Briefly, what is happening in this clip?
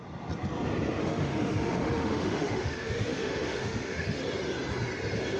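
A passenger train hauled by a ChS7 electric locomotive passes close at speed.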